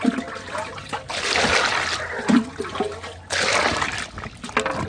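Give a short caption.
Hands washing vegetables and mushrooms in a plastic bowl of water.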